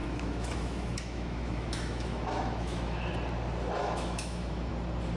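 Levers of a US&S Model 14 interlocking machine being thrown to clear signals: a series of short metallic clicks and clunks, the two loudest about two and four seconds in, over a steady low hum.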